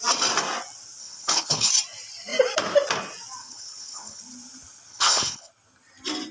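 Metal ladle stirring in a metal wok of simmering broth, with a few separate scrapes and knocks against the pan over the steady hiss and bubbling of the soup.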